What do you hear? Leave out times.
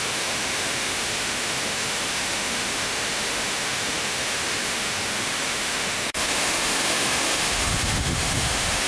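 Steady rush of falling water, changing abruptly in level several times.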